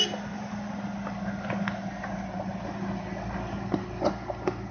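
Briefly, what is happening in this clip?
Off-road SUV engines running as they climb a rocky dirt track, growing louder as they approach.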